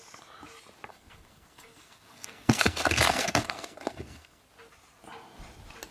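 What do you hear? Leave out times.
Casting sand scooped by hand from a plastic tub and dropped into a moulding flask.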